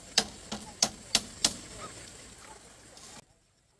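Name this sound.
knocking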